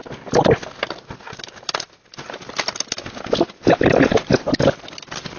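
Tent pole sections knocking and clicking against each other as they are fitted together end to end, with the loudest clatter about three and a half seconds in.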